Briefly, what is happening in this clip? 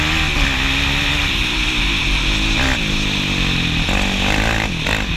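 Sport quad's single engine running hard along a dirt track, its revs dropping and climbing again a few times as the throttle is eased and reopened.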